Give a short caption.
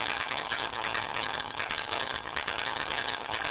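Easy gasoline washing-machine motor, a small kick-start single-cylinder engine with an external push rod, running steadily with a rapid, even firing beat.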